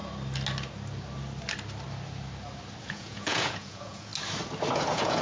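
Small clicks and knocks of wet toy cars being handled over a tub of water, with one loud, sharp knock about three seconds in, then water sloshing near the end.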